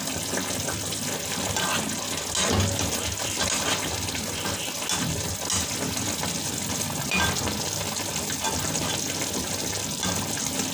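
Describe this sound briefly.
Pan of milkfish and eggplant cooking in vinegar and oil, giving a soft steady sizzle.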